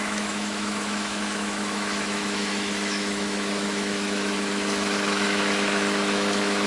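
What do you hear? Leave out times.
Helicopter approaching in flight.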